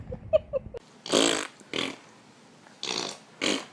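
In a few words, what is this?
human voice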